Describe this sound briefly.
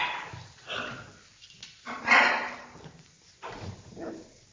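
A series of short, bark-like calls from pet parrots.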